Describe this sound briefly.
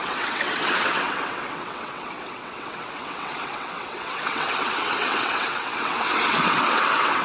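Ocean surf: waves washing in and drawing back.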